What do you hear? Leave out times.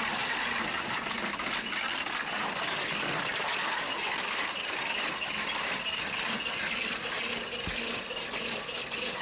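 Homemade 18-inch-gauge battery-electric trolley car running along its track, its wheels clattering and rattling over the rails.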